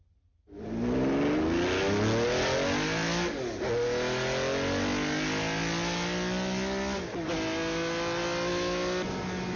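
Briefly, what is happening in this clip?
Ferrari 275 GTB V12 engine driven flat out.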